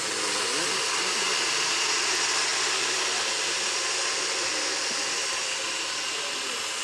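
NutriBullet blender motor running at full speed, pureeing peppers and green seasoning into a wet paste: a loud, steady whirring.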